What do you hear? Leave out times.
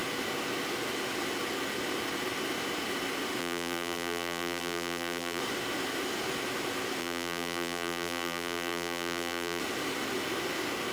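Electric multiple unit standing at the platform, its on-board equipment giving a steady hum and whine.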